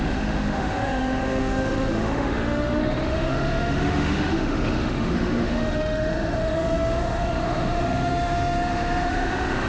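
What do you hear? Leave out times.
Engine of a car or motorcycle lapping a race track under power.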